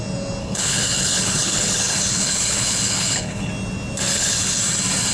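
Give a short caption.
Handheld fiber laser welder firing on a stainless steel seam in two bursts, each a loud steady hiss.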